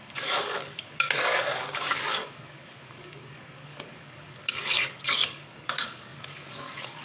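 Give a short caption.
Steel ladle stirring and scraping syrupy sooji halwa in an aluminium pot.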